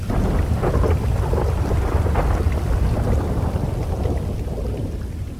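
Thunderstorm ambience: a long roll of thunder that swells about half a second in and slowly dies away, over steady rain.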